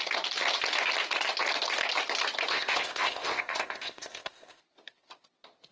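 A small audience clapping hands: a loud burst of applause for about four and a half seconds that then thins to a few scattered claps.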